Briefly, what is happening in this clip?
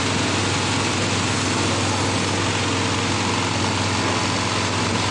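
Small stationary diesel engine running steadily, driving a compost chopper machine.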